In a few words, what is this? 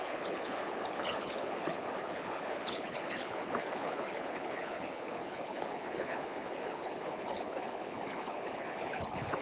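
bird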